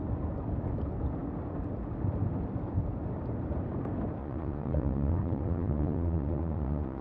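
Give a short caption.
Heavy night rainstorm.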